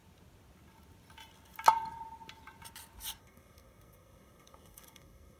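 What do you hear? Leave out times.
Sharp clicks and clinks of hard parts knocking inside an opened old TV set.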